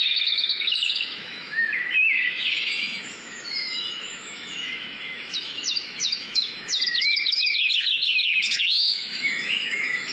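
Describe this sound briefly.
Birdsong: several birds chirping and singing in rapid, overlapping trills, with short lulls now and then.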